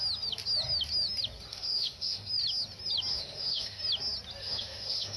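Baby chicks peeping constantly: many short, high cheeps falling in pitch, several a second, overlapping from several birds.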